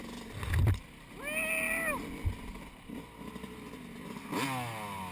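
Dirt bike engine running at low speed, with a heavy thump about half a second in. Near the end a throttle blip sends the revs up, and they fall away again.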